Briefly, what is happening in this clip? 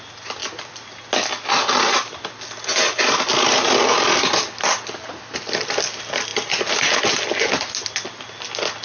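Hands picking at, scraping and peeling plastic packing tape and plastic wrap on a cardboard shipping box, with a cutter working the tape.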